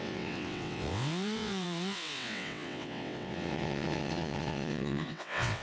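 Husqvarna 550 XP chainsaw bucking a log: the engine revs up and back down once, then runs at speed through a cut that gets louder until the saw stops about five seconds in. A sharp knock comes just before the end.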